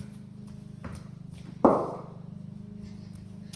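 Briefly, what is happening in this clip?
A handful of separate knocks and thumps in a concrete garage over a steady low hum.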